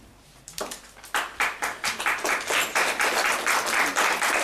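Applause from a small group, a few scattered claps about a second in that quickly build into steady, dense clapping.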